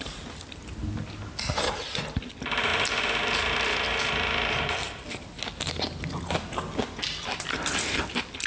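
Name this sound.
foil scraping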